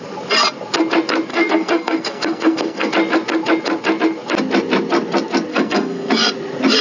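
Chinese cleaver chopping garlic on a wooden cutting board: a fast, even run of knocks, about ten a second, mincing the smashed cloves fine.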